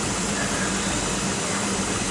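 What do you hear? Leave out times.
Brother DCP-T510W inkjet printer running its print-head cleaning cycle: a steady mechanical hum and hiss.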